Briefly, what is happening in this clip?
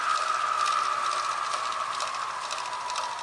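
Modified turntable driven by a brushed motor, slowing down: its high whine falls steadily in pitch and fades.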